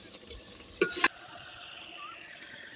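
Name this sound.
dough slapping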